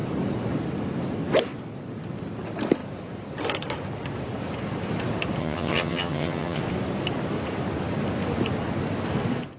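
A golf club striking the ball on a tee shot: one sharp click about one and a half seconds in, with a second, weaker click soon after. Under it runs a steady rushing noise, and it stops abruptly near the end.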